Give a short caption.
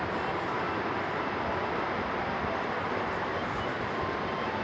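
Waterfall and its stream rushing close by.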